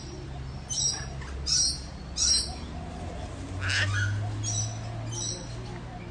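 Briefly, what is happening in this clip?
Birds calling.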